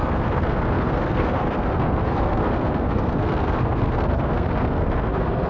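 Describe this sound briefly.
Steady rush of wind on the microphone with the road noise of a car driving along a dirt road.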